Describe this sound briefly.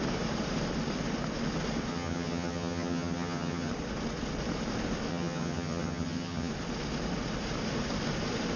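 Heavy rain drumming steadily on a car's roof and windshield, heard from inside the car.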